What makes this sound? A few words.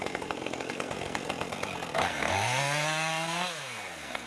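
chainsaw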